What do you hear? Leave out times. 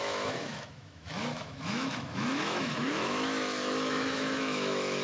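Rear-engine Chevrolet S-10 mega mud truck's engine revving hard over and over, its pitch climbing and falling as it powers through the mud, with a few sudden breaks in the sound.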